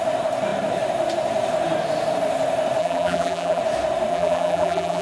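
Steady mid-pitched whine from a large-scale model railway locomotive, running unbroken, with a few faint clicks.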